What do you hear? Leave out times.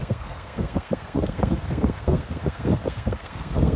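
Shallow river rapids running over a stony bed.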